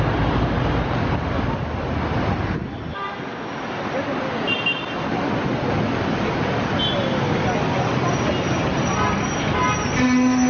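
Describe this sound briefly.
Busy city street traffic: bus, taxi and car engines running past close by, with frequent short horn toots. The sound changes abruptly a few times.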